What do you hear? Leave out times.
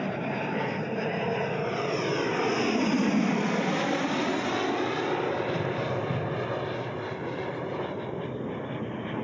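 Electric ducted fan (JETFAN-120 PRO with a HET Typhoon motor) of a radio-controlled jet model running at high power in flight.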